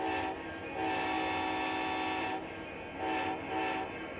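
Model train locomotive's horn sounding four blasts, short, long, short, short, each a chord of several steady notes, over a steady running rumble.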